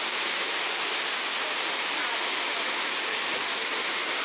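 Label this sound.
waterfall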